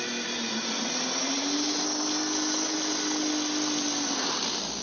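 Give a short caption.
Twin Cummins six-cylinder engines of a methanol-fuelled Light Modified pulling tractor running high in the revs.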